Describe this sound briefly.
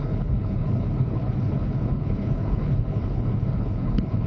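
Steady cockpit noise of a MiG-29 in flight: its twin turbofan engines and the rushing airflow heard from inside the canopy.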